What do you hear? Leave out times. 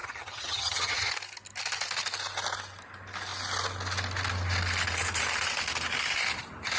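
Small RC car with screw-studded tires and a hot-glued plastic plow driving over packed snow and ice chunks: a dense rattling crackle of clicks and scraping that comes in surges, with short lulls between pushes.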